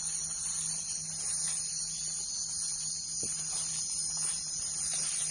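Night insect chorus in tropical forest: crickets and other insects trilling steadily at high pitch without a break.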